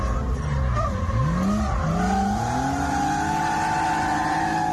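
Drift cars' engines revving hard during a tandem drift, heard from inside one of the cars: the engine note drops, then climbs steeply about one and a half seconds in, with a steady tyre squeal over it in the second half.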